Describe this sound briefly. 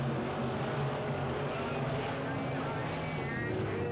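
Several sport mod dirt track race cars' V8 engines running hard around the oval. The engine note rises and falls in pitch as the cars pass and throttle through the turns.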